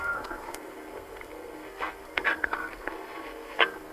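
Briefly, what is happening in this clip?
A person chewing mouthfuls of braised pork afritada close to the microphone, with irregular wet mouth clicks.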